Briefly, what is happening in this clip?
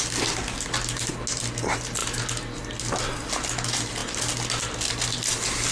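Foil trading-card pack crinkling as gloved hands handle it and tear it open, with scattered crackles over a steady low hum.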